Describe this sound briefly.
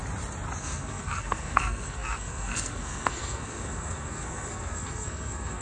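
Wind rumbling on the phone microphone.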